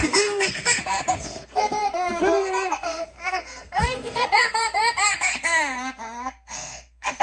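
A little girl laughing hard and squealing, over and over, with short breaks between the peals.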